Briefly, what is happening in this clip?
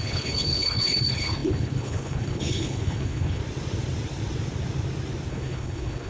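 ALn 776 diesel railcar approaching slowly, with a steady low rumble of its engine and wheels on the rails.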